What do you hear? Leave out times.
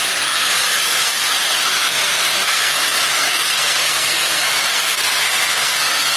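Steam locomotive standing still and hissing steam, a loud, steady, even hiss with no chuffing.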